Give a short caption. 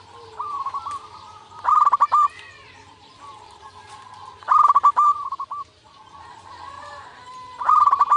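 Zebra dove (perkutut) cooing.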